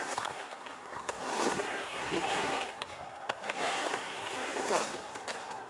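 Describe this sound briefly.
Skateboard wheels rolling over the concrete bowl, the rumble swelling and fading as the rider pumps through the transitions, with several sharp clacks of the board and trucks hitting the concrete.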